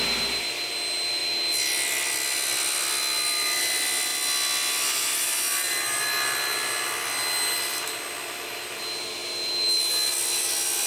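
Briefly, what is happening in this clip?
Table saw running with a steady high whine as it rips thin hardwood strips.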